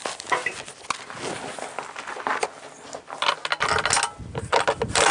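Brass rifle cartridges clinking and clicking as they are handled and loaded into a bolt-action rifle's action. There are faint handling sounds at first, then two clusters of sharp metallic clicks, about three and a half seconds in and again near the end.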